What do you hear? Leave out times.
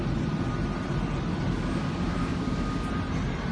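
Steady, loud machinery noise of a controlled-atmosphere aluminum brazing furnace line, running evenly without strokes or rhythm.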